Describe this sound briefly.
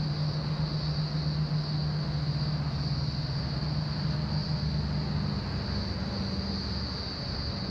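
Steady high-pitched drone of a cicada chorus, with wind rumbling on the microphone.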